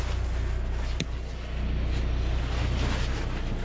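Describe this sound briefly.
Heavy diesel truck engine idling, a steady low hum heard from inside the cab, with scattered clicks and knocks.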